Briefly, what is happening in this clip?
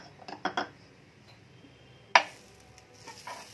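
Clicks and taps of a plastic spatula and bread against a non-stick frying pan, in several short clusters.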